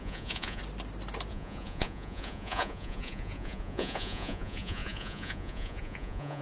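Paper lettering template being peeled and rubbed off a freshly carved wooden board: a run of short, dry crackles and scratches, with one sharp click a little over one and a half seconds in.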